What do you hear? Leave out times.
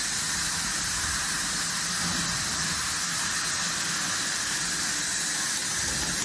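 Steady hiss from a running 5-gallon water bottle washing, filling and capping machine, with a few faint knocks along the line.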